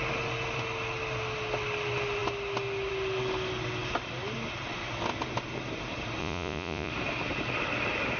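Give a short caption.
Steady rush of airflow inside a DG-1001 glider's cockpit in gliding flight.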